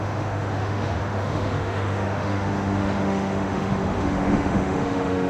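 Steady drone of a distant engine under outdoor background noise, growing louder near the end, with faint high-pitched chirps repeating throughout.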